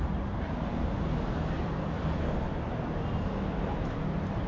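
Busy city street traffic: a steady rumble of vehicle engines and tyres, with a low engine hum underneath.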